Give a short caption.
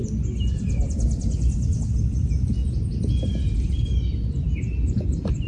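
Wind buffeting the microphone in a steady low rumble.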